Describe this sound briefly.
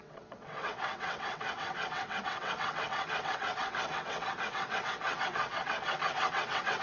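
A fret file rasping back and forth across a guitar fret wire in quick, rhythmic strokes, rounding the fret's top back into a crown after levelling.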